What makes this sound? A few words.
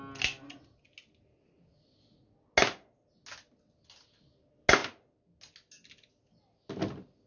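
toy gun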